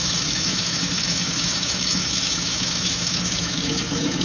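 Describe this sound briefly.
Kitchen faucet running in a steady stream into a stainless steel sink.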